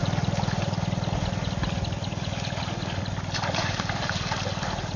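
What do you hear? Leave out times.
Water buffalo wallowing and wading in a shallow pond: light splashes and trickling water, over a steady low hum that slowly fades.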